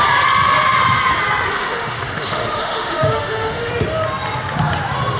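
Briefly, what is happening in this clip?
Basketball game on a hardwood gym court: a ball bouncing as players dribble, sneakers squeaking in short chirps, and players and spectators calling out, all echoing in a large hall.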